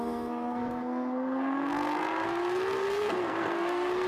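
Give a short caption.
Ferrari Daytona SP3's 6.5-litre naturally aspirated V12 running under load.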